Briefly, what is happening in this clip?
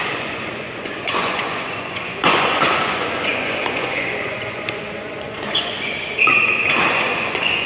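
Badminton rally: rackets striking the shuttlecock in sharp cracks at irregular intervals, with court shoes squeaking briefly and feet thudding on the court mat.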